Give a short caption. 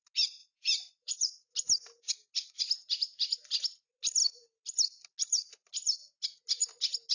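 Caged long-tailed shrike singing in a continuous stream.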